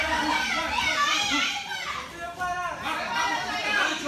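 Spectators' voices shouting over one another, several of them high-pitched, with a brief lull a little past the middle.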